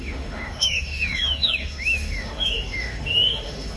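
Caged songbirds singing: a fast run of clear, whistled notes, many sliding down in pitch and some overlapping.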